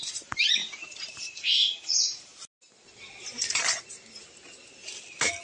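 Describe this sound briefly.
Birds chirping in short, high calls now and then, with a few sharp clicks and clinks in between.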